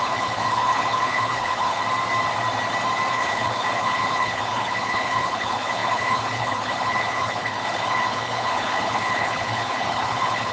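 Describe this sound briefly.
A motor-driven machine running steadily: a high whine over an airy hiss, with no change in speed or pitch.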